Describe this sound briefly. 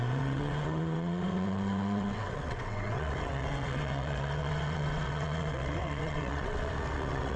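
Campagna T-Rex three-wheeler's engine accelerating.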